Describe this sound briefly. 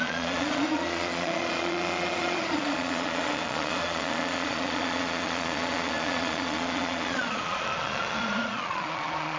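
Kalmar 15-tonne forklift's diesel engine running under load. Its speed rises and falls several times, holding steady between changes, with a higher whine that follows the engine's pitch.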